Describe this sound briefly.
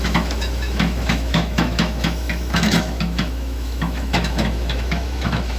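Hitachi ZX110MF excavator's diesel engine running steadily.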